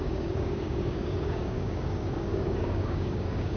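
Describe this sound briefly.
Steady high-pitched insect chirring over a low, steady rumble from the distant jet engines of a Boeing 737-800 on approach.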